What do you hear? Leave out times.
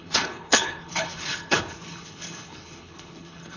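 A hard drive knocking and clattering against a desktop PC's sheet-steel case as it is set into the drive bay.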